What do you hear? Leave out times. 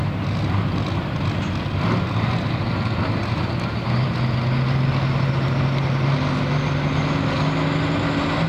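International Harvester hot farm pulling tractor's diesel engine revving up and running hard under load as it drags a weight sled.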